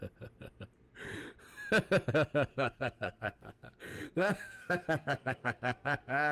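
A man laughing hard in rapid repeated bursts, pausing briefly for breath, and ending in one long drawn-out wavering note near the end.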